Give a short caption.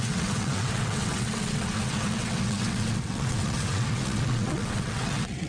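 Inside a car moving slowly in heavy rain: a steady low engine hum under an even hiss of rain and tyres on wet road.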